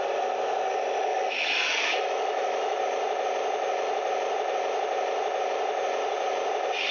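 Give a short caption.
1:16 scale Taigen RC tank driving on a concrete floor: a steady scraping, rubbing run of its geared drive and tracks.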